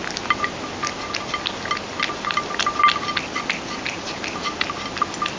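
A cat eating dry kibble from a stainless steel bowl: a quick, irregular run of crunches and small clinks as the kibble and its mouth knock against the bowl, which rings faintly. One clink about three seconds in is the loudest.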